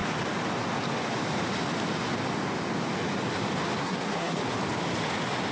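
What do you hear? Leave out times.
Ocean surf breaking on a point break.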